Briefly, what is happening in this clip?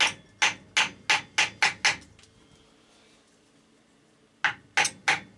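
Hammer tapping the cylinder jug of a seized Honda ATC 200ES engine to work it off a piston whose rings are stuck. There are two light taps.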